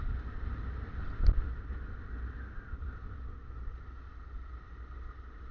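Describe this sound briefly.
Motorcycle riding through town, its engine and wind rumble heard muffled through a sealed waterproof camera case.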